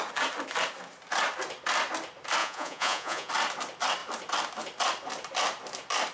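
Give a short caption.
Straight-cut tin snips cutting through a sheet of Filon fiberglass-reinforced plastic.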